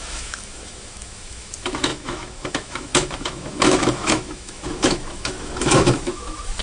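A VHS cassette is pushed into an LG VHS player, and the machine's loading mechanism takes it in, starting tape playback. A run of clicks and clunks begins about two seconds in, with the loudest clunk near the end.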